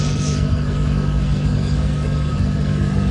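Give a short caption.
A steady low hum, even throughout.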